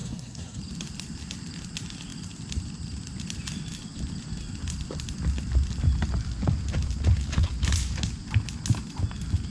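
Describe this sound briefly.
Brush-pile fire crackling and popping, over a low rumble of wind on the microphone.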